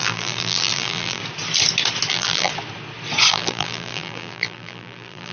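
Plastic wig packaging rustling and crinkling as the wig is pulled out of its box and plastic cover, with a few sharp crackles, dying away after about four seconds.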